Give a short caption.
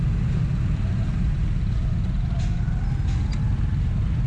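Road ride on a motorbike in heavy motorbike and car traffic, heard from a camera mounted on the bike: a loud, steady low rumble of engines and wind on the microphone.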